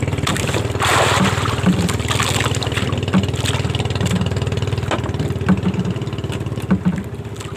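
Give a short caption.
A small outrigger boat's engine idling steadily.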